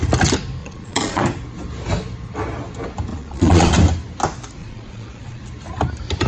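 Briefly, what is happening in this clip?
Metal clunks and scraping as the front pump of a 4L80E automatic transmission is worked loose and pulled out of its case by hand.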